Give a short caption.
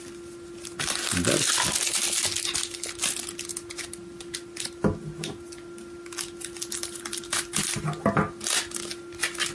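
Trading-card pack wrappers being crinkled and torn open by hand, with light taps and clicks of cards being handled on a table.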